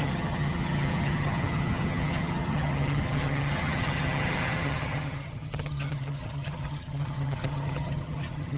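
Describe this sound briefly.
Kato truck crane's diesel engine running as the crane drives off, a steady heavy engine hum whose pitch shifts slowly with speed.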